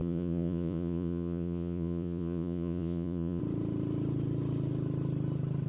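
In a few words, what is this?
motorcycle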